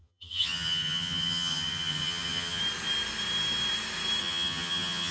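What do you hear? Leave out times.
Hercules brushless cordless drill spinning a budget countersink bit that wobbles and cuts poorly.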